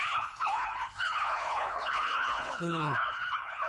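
Pack of beagles baying together in a continuous chorus of overlapping cries, giving tongue while running a rabbit's scent, with one lower falling cry about three seconds in.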